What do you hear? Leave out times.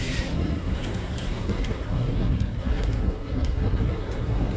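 Wind buffeting the microphone of a camera carried on a mountain bike ridden fast along a dirt trail, a steady low rumble. Over it come the scattered clicks and rattles of the bike over rough ground, and a few short bursts of hiss.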